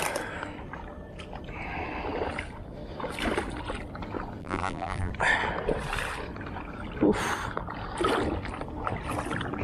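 Water sloshing and splashing in irregular bursts, about one or two a second, over a steady low rumble.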